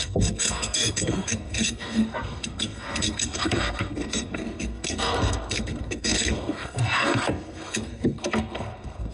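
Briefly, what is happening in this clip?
Irregular clicks, knocks and rustling as faucet supply hoses and their metal fittings are handled and fed through a sink cabinet.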